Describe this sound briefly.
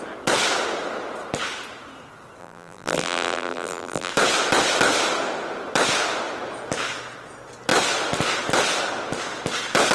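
A 200-gram firework cake firing shot after shot, each aerial burst a sharp bang with a long echoing tail.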